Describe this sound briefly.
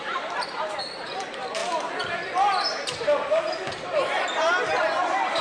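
Spectators talking and calling out throughout a basketball game in a gym, with the sharp knocks of the ball bouncing on the hardwood court now and then, all echoing in the hall.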